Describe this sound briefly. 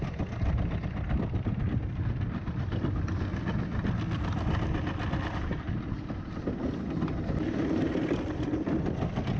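Boat's outboard motor idling with a steady low rumble.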